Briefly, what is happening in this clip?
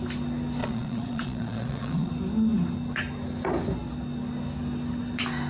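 Close-up eating sounds: sharp wet mouth clicks and smacks while chewing.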